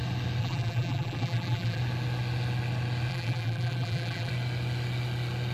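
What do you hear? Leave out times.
Case IH combine harvesters running while harvesting soybeans: a loud, steady engine hum.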